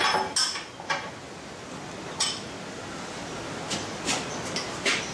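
Irregular sharp metallic clinks and knocks, about seven in all, of a spanner working the lathe's levelling bolts to raise one side of the bed, over a steady background hiss.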